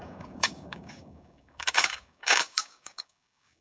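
The echo of a 12-gauge shotgun blast dies away over the first second. Then come short, sharp clicks and clacks in small clusters through the middle, the loudest about two and two and a half seconds in.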